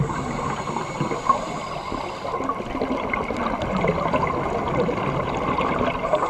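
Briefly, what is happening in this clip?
Underwater sound through a diver's camera: a constant crackle and hiss.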